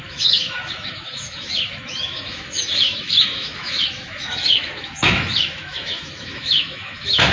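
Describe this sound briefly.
Small birds chirping over and over in short, falling chirps.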